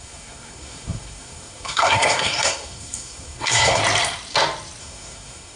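A paintbrush rinsed in a pot of water: two short sloshing swishes a little over a second apart, then a brief third one, with a soft knock before them.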